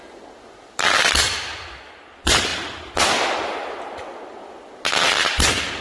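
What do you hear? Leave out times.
Two 5-shot Roman candles firing together.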